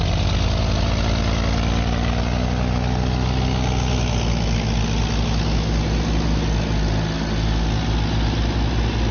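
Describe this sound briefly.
Two diesel farm tractors, a Mahindra 575 and a John Deere 5042D, running together.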